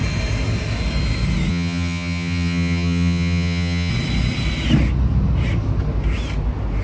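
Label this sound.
power drill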